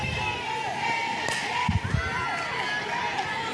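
Softball bat hitting a pitched ball: a single sharp crack a little before halfway, over a steady murmur of crowd voices.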